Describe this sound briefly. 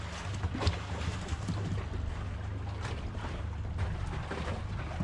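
Twin Honda 150 four-stroke outboard motors running steadily, a low hum under wind and water noise.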